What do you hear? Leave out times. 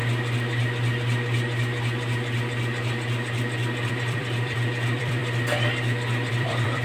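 A steady low hum, unchanging throughout, with a slight flutter.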